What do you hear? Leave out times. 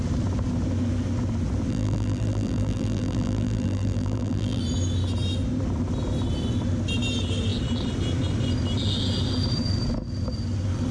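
Motorbike engine running at steady road speed with road and wind rumble, heard from a camera riding on the bike in street traffic.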